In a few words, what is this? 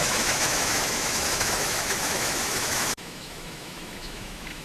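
waterfall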